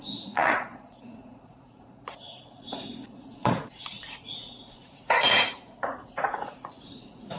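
Stainless steel espresso machine parts (tri-clamp fittings, a clamp and a coffee basket) being handled and set down on a wooden desk, giving a series of sharp metal clinks and knocks, several bunched together in the second half.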